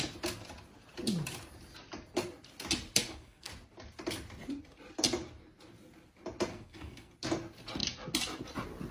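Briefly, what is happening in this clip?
Husky whining and whimpering over and over in short excited calls, several sliding down in pitch.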